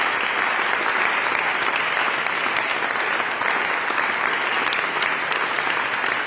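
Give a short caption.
Audience applauding: dense, steady hand-clapping.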